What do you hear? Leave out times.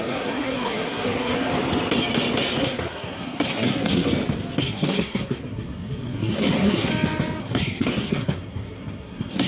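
Horn of a WAP-7 electric locomotive.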